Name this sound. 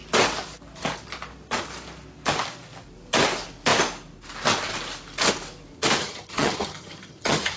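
packages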